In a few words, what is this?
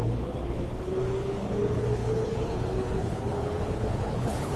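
streetcar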